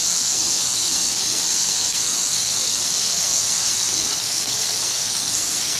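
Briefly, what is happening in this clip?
Rain Jet 415C all-brass pendulum spray sprinkler running: a steady high hiss of water jetting from its wobbling pop-up nozzle.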